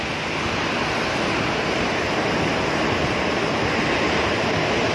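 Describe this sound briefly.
Steady rushing roar of a motorcycle ride through a road tunnel: wind on the microphone with road and traffic noise echoing off the tunnel walls.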